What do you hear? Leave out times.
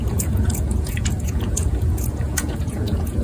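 A tabby cat chewing chunky wet cat food from a plate: faint, irregular clicks of its eating.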